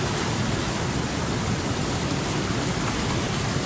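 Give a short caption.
Whitewater river rapids rushing over boulders: a steady, unbroken wash of water noise.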